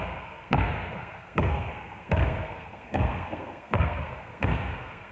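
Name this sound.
basketball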